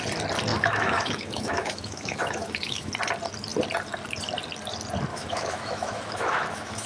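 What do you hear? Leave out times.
Sea bass fillet sizzling in oil in a nonstick frying pan, with a metal fork and spoon clicking and scraping against the pan as it is turned and basted.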